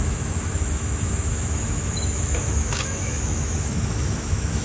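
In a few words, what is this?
camera shutter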